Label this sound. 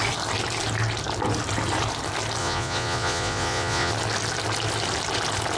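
curry frying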